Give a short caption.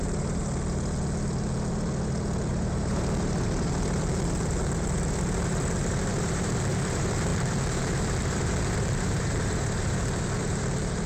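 Yak-52's nine-cylinder M-14P radial engine and propeller running steadily, loud inside the cockpit.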